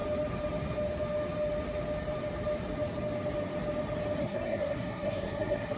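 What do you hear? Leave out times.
Renfe Rodalies electric commuter train moving slowly past along an underground station platform: a steady rumble of the wheels and cars with a high, steady whine over it, echoing in the enclosed station.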